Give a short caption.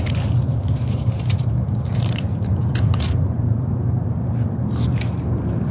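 Outdoor ambience over dry leaf litter.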